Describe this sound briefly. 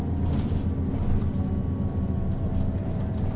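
Mercedes-Benz O 530 Citaro city bus running, heard from on board: a steady low engine drone with a faint high whine.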